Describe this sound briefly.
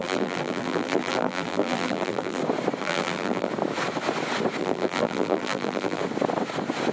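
Northern Explorer passenger train running along the line, heard from its open-air viewing carriage. There is a steady rush of wheels on the rails and wind, with frequent short clicks from the track.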